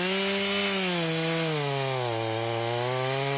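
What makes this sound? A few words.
chainsaw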